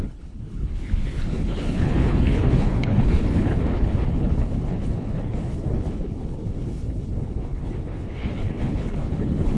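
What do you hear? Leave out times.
Airflow buffeting the camera microphone during a paragliding flight: a loud low rumble that swells and eases in gusts throughout.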